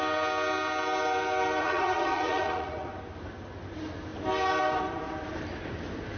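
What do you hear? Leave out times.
Canadian Pacific double-stack intermodal freight train passing at speed.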